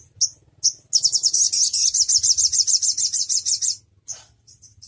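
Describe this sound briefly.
Sunbird (sogon ontong) singing: rapid, high trills.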